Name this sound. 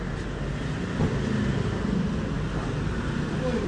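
vehicle horn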